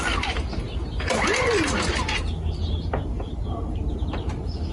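Recoil starter of a Champion 2000-watt inverter generator pulled once about a second in: a sharp snap, then a whirr that rises and falls in pitch as the engine turns over on full choke without catching. The end of an earlier pull trails off at the very start, and a single small click follows later.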